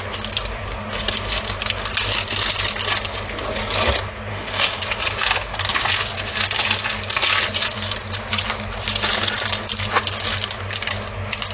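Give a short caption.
Packaging of Lemona vitamin C powder sachets crinkling and rustling as the packs are handled and unwrapped, with irregular crackles and occasional tearing.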